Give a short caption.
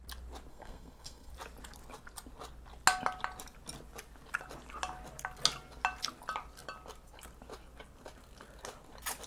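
Close-up eating sounds: chewing and crunching mouthfuls, with spoons and chopsticks scraping and clicking against ceramic bowls.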